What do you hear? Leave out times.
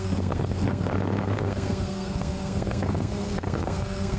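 DJI Phantom quadcopter's electric motors and propellers heard from the drone itself, with wind buffeting the microphone.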